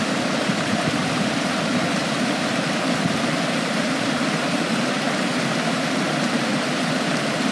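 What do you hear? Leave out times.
Small river rushing steadily over boulders and fallen logs in a series of little cascades: a continuous, even rush and splash of white water.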